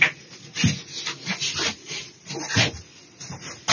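A wooden floor panel being handled and fitted into place: a few irregular light knocks and scrapes of wood, the loudest knock near the end.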